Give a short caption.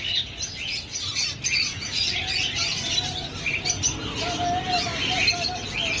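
Alexandrine parakeet chicks chirping without a break while being hand-fed: a dense stream of short high calls, with now and then a lower, sliding squeak.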